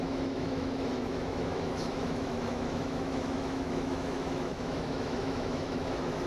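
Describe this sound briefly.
Spray booth ventilation fans running: a steady rushing air noise with a constant low hum.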